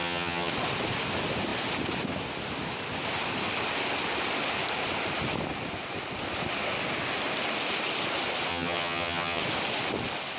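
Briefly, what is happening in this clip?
Mountain stream rushing over boulders, a steady loud rush of water.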